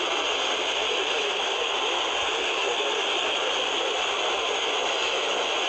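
Steady hiss of AM static from a Sony pocket AM/FM radio's small speaker, tuned to a weak, distant AM station.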